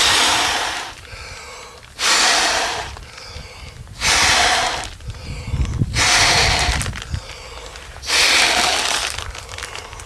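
A person blowing hard by mouth into the valve of an inflatable backpacking sleeping pad: six long exhalations about two seconds apart, with quieter breaths drawn in between, as the pad fills.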